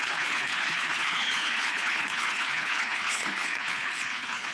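Theatre audience applauding steadily, a dense continuous clapping that eases slightly near the end.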